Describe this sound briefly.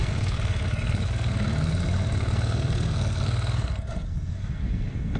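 Dirt bike engine running close up, revving up and down.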